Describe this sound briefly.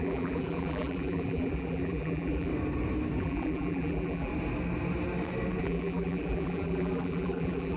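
Running noise of a moving commuter train heard from inside the carriage: a steady rumble of wheels on rails.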